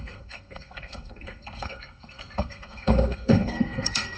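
Several pendulum wall clocks ticking together. About two and a half seconds in come a few sharp knocks as a clock case is handled, and near the end a clock starts striking with a ringing chime tone: the clocks beginning their noon strike.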